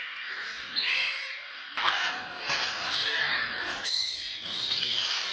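Macaws squawking: a series of harsh, overlapping calls, one roughly every second, in a large indoor hall.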